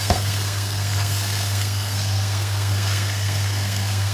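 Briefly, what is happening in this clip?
Chilli paste sizzling as it fries in a wok, stirred with a wooden spatula, with three sharp knocks of the spatula against the pan. A steady low hum runs underneath.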